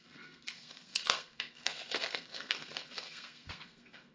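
The peel-off metal lid of a Funko Soda collectible can being worked off by hand: irregular scratchy crinkling with small clicks.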